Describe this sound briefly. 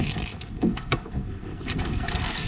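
Water sloshing around a kayak and wind on the microphone, a steady low rumble, with scattered light clicks and knocks.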